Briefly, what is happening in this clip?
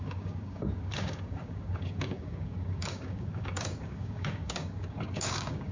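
Socket ratchet wrench worked back and forth on the side-mirror mount's nuts, its pawl rasping on each back-stroke.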